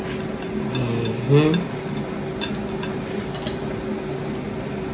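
Light clicks and taps of tomato pieces and hands against a plate as a salad is assembled, over a steady low hum. A short rising vocal hum about one and a half seconds in.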